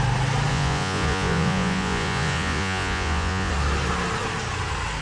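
Steady low mechanical hum with a shifting low drone, and a light click near the end.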